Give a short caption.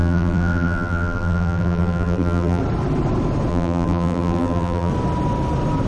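Helicopter engine and rotor running loud and steady close by as the aircraft sets down and sits on the pad.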